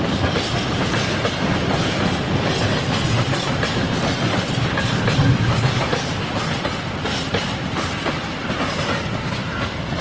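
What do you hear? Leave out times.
ČKD T669-type diesel locomotive running.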